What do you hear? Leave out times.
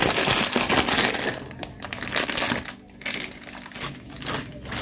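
Thin plastic piping bag crinkling and crackling as hands pack it with mashed-potato dough and work it inside a glass tumbler.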